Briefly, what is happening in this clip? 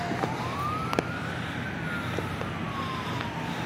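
Fire engine siren on wail, its pitch slowly rising and falling, over the steady drone of the truck's engine.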